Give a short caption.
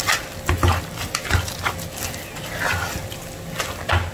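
A white plastic spoon stirring thick, lumpy corn fritter batter in a plastic bowl, with irregular knocks and wet scraping as it works the mixture.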